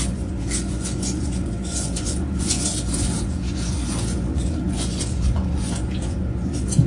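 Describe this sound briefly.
Soft crackling and rustling of artificial flower stems and leaves being pushed into a grapevine wreath and handled, in scattered short clicks over a faint steady hum.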